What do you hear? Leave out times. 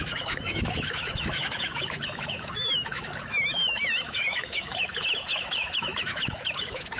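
Cucak jenggot (grey-cheeked bulbuls) calling in a dense, fast chatter of short notes.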